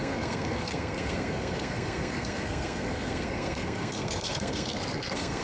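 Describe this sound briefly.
Digging and scraping by hand in wet sand and stones at the water's edge while gathering shellfish: scattered scrapes, clicks and wet squelches in clusters, over a steady background hiss.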